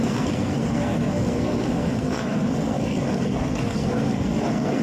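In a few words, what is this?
motorcycle engine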